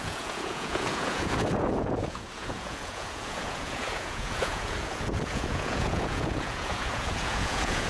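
Wind buffeting the microphone over the rush and splash of water along the hulls of a Hobie Cat 16 catamaran sailing at speed.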